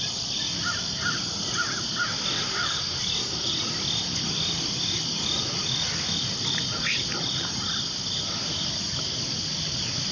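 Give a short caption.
Crickets and other insects chirping steadily: a constant high buzz with a row of rhythmic chirps.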